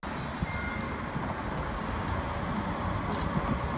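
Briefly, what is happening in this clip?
Brookville Liberty streetcar on the Q Line running past on street-running rails.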